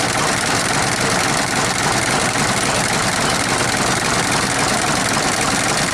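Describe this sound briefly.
The six-cylinder engine of a 1925 American LaFrance Type 75 fire pumper running.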